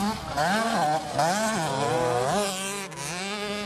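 Several 65cc two-stroke motocross minibikes racing, their engines revving up and falling back again and again as the riders work through the gears.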